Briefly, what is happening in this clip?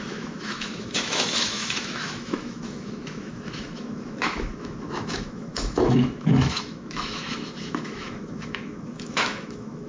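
A person eating berry pie: chewing and mouth sounds mixed with a spoon and fork clicking and scraping against the pie dish, in irregular short knocks.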